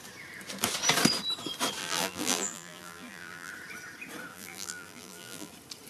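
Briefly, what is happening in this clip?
Knife blade cutting and scraping through a corrugated cardboard box: a run of scratchy clicks and short squeaks.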